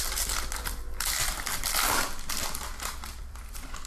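Foil trading-card pack wrapper crinkling as hands tear it open, loudest about two seconds in.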